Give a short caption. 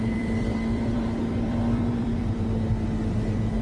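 Car engine and road noise heard from inside the cabin while driving.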